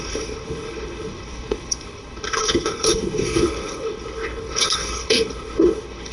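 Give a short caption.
Small hard objects handled on a desk: a paint marker and small fidget spinner parts being picked up, capped and set down.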